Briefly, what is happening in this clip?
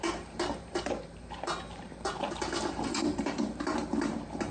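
Red-nose pit bull chewing and crunching raw whole fish from a stainless steel bowl, an irregular run of rapid wet clicks and crunches. Metal clinks come from the bowl and the dog's chain collar knocking together.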